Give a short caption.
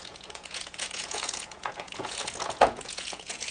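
Plastic packaging crinkling and rustling as hands work through an open radio box's contents.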